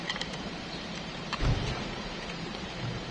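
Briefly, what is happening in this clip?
Handling of a plastic car aircon blower-motor housing and a screwdriver during disassembly: a few light clicks.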